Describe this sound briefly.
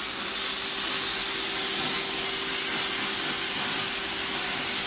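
Plasma cutter cutting through a car's steel rear floor from underneath.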